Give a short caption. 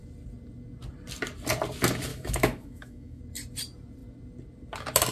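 Scissors cutting black cotton cord, with the cord and scissors handled on a craft mat: a few short rustling and clicking sounds.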